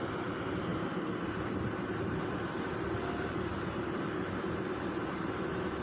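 Fishing boat's engine running steadily under way, with water rushing and splashing along the hull in a rough sea.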